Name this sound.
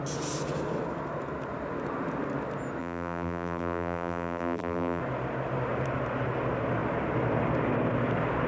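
aircraft engine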